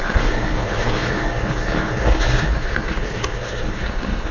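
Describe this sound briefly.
Mercedes-Benz O 405 N city bus under way.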